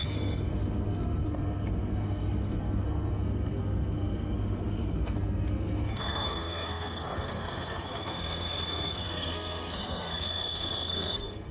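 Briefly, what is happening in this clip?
Handheld fiber laser welder welding thick iron.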